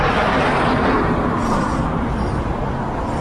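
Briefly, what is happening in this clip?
Street traffic around a car waiting at an intersection.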